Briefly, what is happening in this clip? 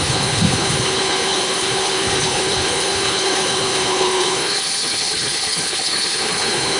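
Makita XPH07 cordless drill spinning a bi-metal hole saw through hardwood: a steady motor whine under load that shifts pitch slightly a couple of times.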